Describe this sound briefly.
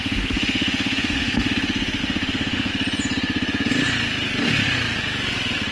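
Husqvarna enduro motorcycle engine idling with a steady, even beat.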